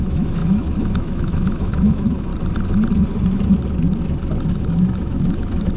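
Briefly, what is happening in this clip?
Steady low rumble and hum of a small fishing boat moving slowly, with faint small clicks here and there.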